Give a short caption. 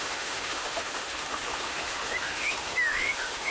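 Steady rush of flowing stream water.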